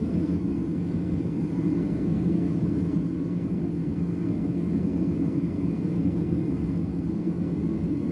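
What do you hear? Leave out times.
Steady cabin drone inside a Boeing 737-800 airliner on approach with its flaps extended: the CFM56-7B turbofan engines and the airflow over the airframe make an even, low rumble that does not change.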